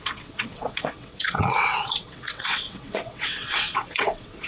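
Close-miked chewing of a mouthful of chicken street taco: a run of short, wet mouth clicks and smacks, with a louder, fuller mouthful about one and a half seconds in.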